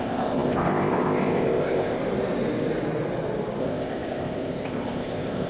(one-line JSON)
{"title": "Tate Britain - Stairs Featuring David Tremlett", "date": "2017-06-15 12:25:00", "description": "Recorded halfway up the stairs that feature the David Tremlett artwork. At about 01:45 there is the sound of a helicopter flying overhead. The louder noise towards the end is the sound of a refreshments trolly being wheeled past the entrance to the Queer British Art 1861 - 1967 exhibition. Recorded on a Zoom H2n.", "latitude": "51.49", "longitude": "-0.13", "altitude": "10", "timezone": "Europe/London"}